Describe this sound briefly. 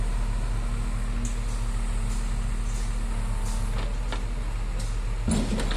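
JCB 3DX backhoe loader's diesel engine running steadily under load as the backhoe arm digs. Several clanks and scrapes of the bucket against rocks and soil come through it.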